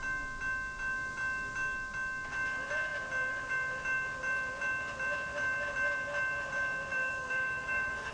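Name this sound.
train horn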